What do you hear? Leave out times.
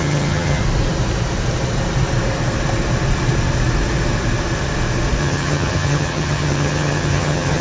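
Steady engine and road noise inside a moving car's cabin.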